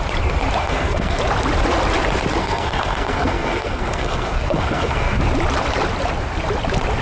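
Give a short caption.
Small sea waves washing in over rocks and pebbles at the shoreline, over a steady wash of water.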